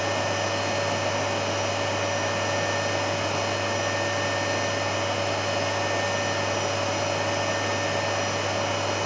Luttons, UK - a vacuum cleaner ...
A vacuum cleaner ... recorded with Olympus LS 11 integral mics ... love the wind down of the motor when it is switched off ...